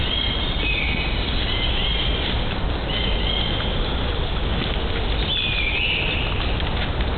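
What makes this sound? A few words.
birds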